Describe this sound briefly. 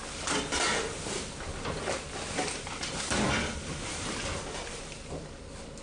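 Hydraulic waste compactor running with a steady hum while mixed household waste in the hopper is crushed: scattered crackles, snaps and clatters of plastic, bottles and debris giving way.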